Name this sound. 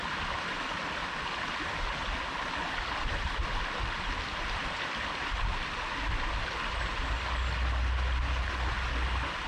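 stream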